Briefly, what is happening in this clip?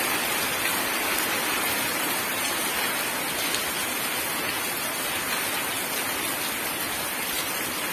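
Heavy rain falling on wet gravel and puddles.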